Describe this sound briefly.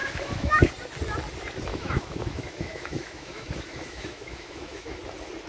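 Outdoor ambience: indistinct distant voices and wind rumbling on the phone's microphone.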